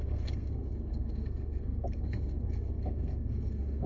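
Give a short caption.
Iced tea being sipped through plastic straws: scattered small clicks of lips and swallowing, over a steady low hum in the car cabin.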